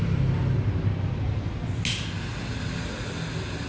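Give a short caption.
Triple-jet butane torch lighter: a sharp ignition click.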